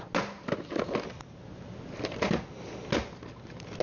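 Handling noise: irregular sharp clicks and knocks with faint rustling between, as a hand-held phone and a VHS tape are picked up and moved. The loudest knocks come about a third of a second in and again around two and a half and three seconds in.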